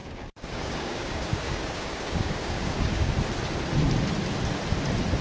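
Heavy tropical rain pouring down, a dense steady hiss with a strong, uneven low rumble underneath. The sound drops out for an instant about half a second in, then the rain comes back slightly louder.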